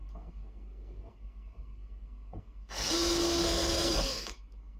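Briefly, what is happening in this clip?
A drill-driver spinning a thin SNAPPY TOOLS self-centering drill bit to bore a pilot hole into pine through the mounting hole of a brass barrel bolt.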